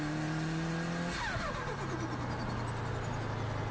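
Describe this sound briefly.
Subaru WRX turbocharged flat-four engine pulling hard through the gears, its revs climbing and dropping at each of several shifts. Each lift brings a brief burst of turbo flutter.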